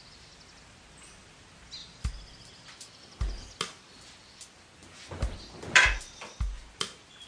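Bedding being shaken out and spread over a bed: about half a dozen dull thumps and a fabric swish a little past the middle, with faint high chirps in the background.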